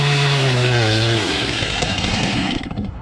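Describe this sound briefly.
Stihl MS 500i two-stroke chainsaw running at high revs, its pitch wavering quickly up and down for two stretches as the load on the engine changes.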